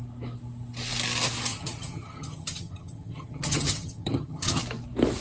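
Baked cornstarch brick crunching and crackling as it is chewed and handled: a crackly stretch starting a little after half a second in, then a run of sharp crunches about three and a half seconds in.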